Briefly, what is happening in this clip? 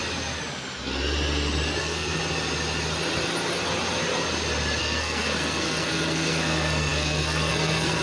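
Caterpillar D6R XL bulldozer's diesel engine running steadily under load.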